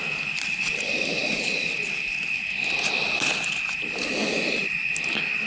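Crickets trilling steadily and faintly, with soft rustling and a few sharp clicks as tomato-plant leaves are handled and a leaf is pulled off; the loudest click comes about three seconds in.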